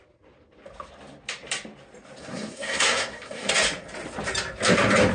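Loose metal parts clinking and clattering as they are handled: a few light clicks, then about three seconds of rougher clattering.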